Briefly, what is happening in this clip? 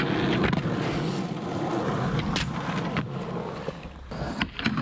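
Skateboard wheels rolling on concrete and trucks grinding along concrete ledges, with several sharp clacks from the tail popping and the board landing.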